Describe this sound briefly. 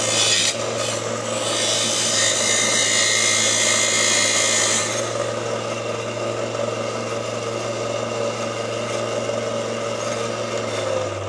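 Electric grinder running with a steady hum.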